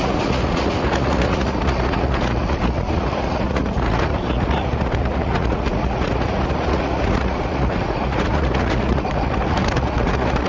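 Wind rushing over the microphone at the open door of a moving passenger train, over the steady running noise of the train on the track.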